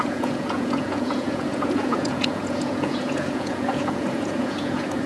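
Puppies eating together: faint, irregular little clicks and smacks of chewing and lapping, over a steady low hum.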